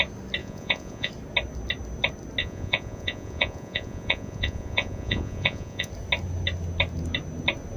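Turn-signal indicator ticking in an articulated lorry's cab, about three even ticks a second, over the low rumble of the lorry's diesel engine as it creeps to a stop.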